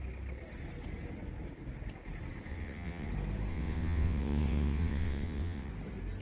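A motor vehicle passes on the street, its engine note rising and then falling, loudest about three and a half seconds in, over a steady low rumble.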